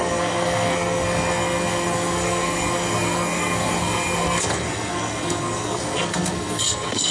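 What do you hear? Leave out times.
Hydraulic briquetting press running while it compacts copper chips: the steady hum of its hydraulic pump unit.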